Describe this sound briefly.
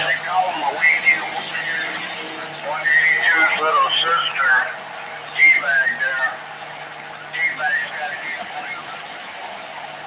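CB radio voice traffic heard through a Ranger 2995 base station's speaker on channel 17 AM: stations talking in turn, with steady whistling tones beneath the voices.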